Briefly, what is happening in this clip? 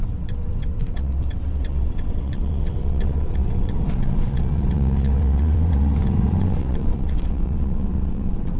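Motorhome cab noise on the move: steady engine and road rumble, with small rattles ticking throughout.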